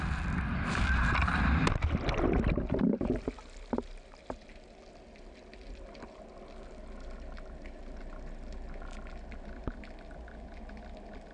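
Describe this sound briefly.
Camera on a basket-float fishing rig.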